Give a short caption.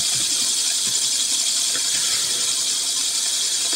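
Cheap plastic fidget spinner spinning freely on a flat surface: a steady, faint high hiss from its bearing.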